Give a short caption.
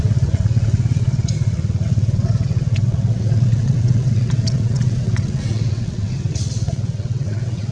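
Steady low motor-like rumble.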